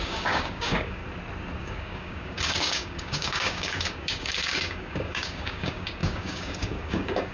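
Crinkling and rustling of a foil card pack being picked up and handled, in several short bursts about two and a half to four and a half seconds in.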